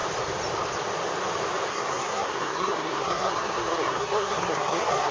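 Electric-hauled tank-car freight train approaching from a tunnel: a steady rushing rumble that slowly grows louder.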